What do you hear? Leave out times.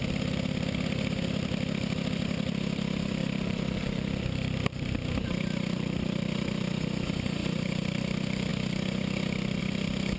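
Racing kart engine running hard on board the kart, its note rising and falling slightly with engine speed.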